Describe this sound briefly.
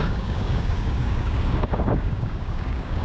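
Rough sea surf breaking and washing around, with strong wind buffeting the microphone in a heavy low rumble.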